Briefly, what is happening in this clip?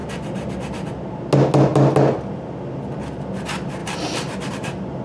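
A lemon being grated on a flat handheld zester over a plastic container.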